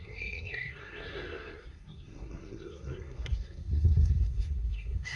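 Small birds chirping: a few short calls near the start and more near the end. A low rumble of wind on the microphone swells about four seconds in and is the loudest thing heard.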